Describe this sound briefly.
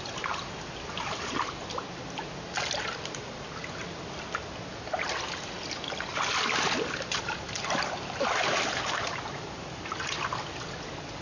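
Hands splashing and sloshing in shallow muddy water, with a handful of louder splashes over a steady trickle of water.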